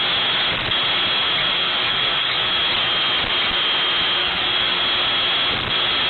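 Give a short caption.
Steady hiss of an open aviation radio frequency between air traffic control transmissions.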